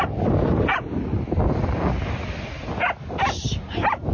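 A Samoyed barking: five short, sharp barks, two in the first second and three more close together near the end, over the wash of surf and wind.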